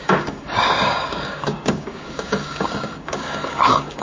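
Eating sounds: fingers mixing rice on steel plates, small clicks and mouth sounds, with a breathy exhale about a second in.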